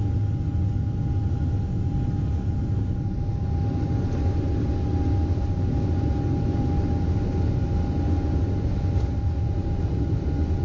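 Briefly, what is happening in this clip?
Cabin noise of a Boeing 777-300 taxiing: a steady deep rumble of the engines and rolling gear.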